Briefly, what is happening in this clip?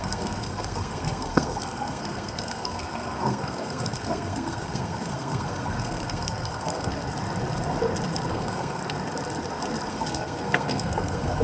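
Underwater reef ambience picked up by a stationary GoPro in its housing: a steady crackle of small clicks over a low rumble of moving water.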